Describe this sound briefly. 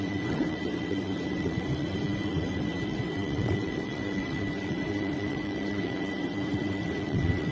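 A fan running with a steady whirring hum, with a few faint light ticks over it.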